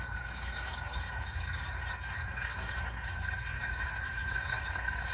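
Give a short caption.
Clockwork spring motor of a tin wind-up robot toy whirring steadily as the toy walks, with a steady hiss.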